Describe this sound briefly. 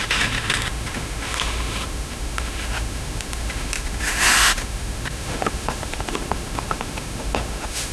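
Fingertips and nails tapping and scratching a polished burl-wood slab, with soft clicks and a quick run of taps.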